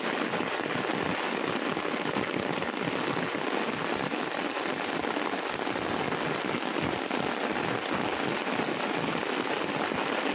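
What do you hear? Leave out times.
Heavy rain pouring down steadily.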